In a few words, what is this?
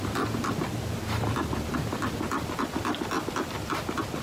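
hair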